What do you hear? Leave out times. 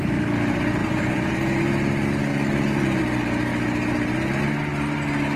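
Diesel engine of earthmoving machinery running under work.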